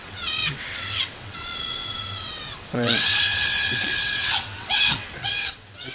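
A mobile phone's small speaker playing recorded animal calls: a few short high squawks, a long held call that falls off at its end, then a louder long held call, then more short squawks near the end.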